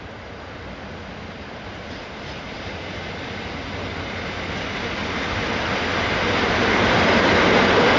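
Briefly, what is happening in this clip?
PKP Intercity IC passenger train approaching and passing at speed.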